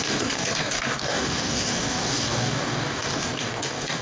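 A spatula tapping and scraping against the sides of a nonstick cooking pot as thick custard is beaten, making a quick, irregular clatter of taps.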